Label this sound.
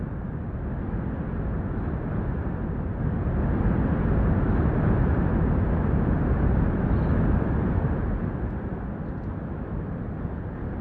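surf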